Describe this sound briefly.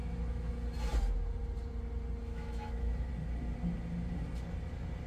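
Heavy machinery running steadily: a diesel engine and hydraulics heard from inside a loader's cab, with a firewood processor working nearby. Its pitch shifts slightly now and then.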